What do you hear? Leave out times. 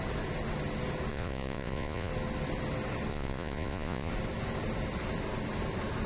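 Steady road noise from a vehicle driving at highway speed: an even rush of tyres and wind with a faint steady hum mixed in.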